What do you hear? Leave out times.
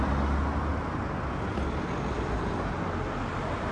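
City street traffic: cars passing, a steady hum of road noise.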